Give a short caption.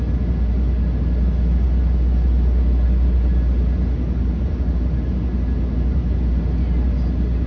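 Steady cabin noise of an Embraer E195LR airliner descending on approach: engine and airflow noise with a strong deep hum.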